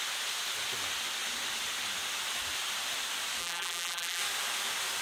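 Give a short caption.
Steady rushing hiss of a waterfall, even and unbroken, with no clear beat or rise and fall.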